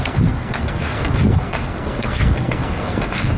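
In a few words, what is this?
footsteps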